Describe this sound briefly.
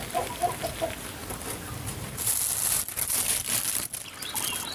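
Soft tearing and rustling as hands break open a ripe timadang (marang) fruit on a woven bamboo tray.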